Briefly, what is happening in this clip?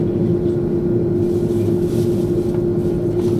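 Cabin noise inside an Airbus A330-200 taxiing: a steady engine hum with one constant tone running through it, and a few faint clicks and rattles.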